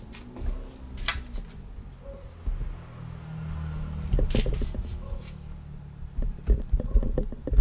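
Handling and movement noise: a low uneven rumble with scattered light knocks and clicks, busiest in the second half.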